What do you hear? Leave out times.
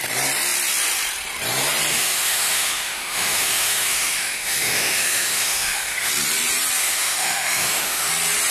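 Corded electric rotary hammer chiseling out the concrete of a drainage gutter: a loud continuous hammering rattle, its motor whine rising and falling again and again as the bit bites and eases.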